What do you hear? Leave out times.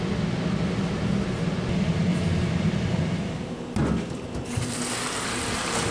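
Tap water spraying steadily into a plastic tub of shishito peppers in a stainless steel sink as gloved hands rub them clean, with a brief break in the flow. Before it, gloved hands work chicken in a tub of flour, a low rumbling rustle; after the water stops, the wet peppers are shifted about in a metal colander with a few light knocks.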